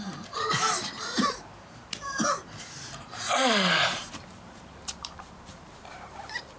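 A man making wordless animal-like yelps and whines, the loudest a cry that falls sharply in pitch about halfway through.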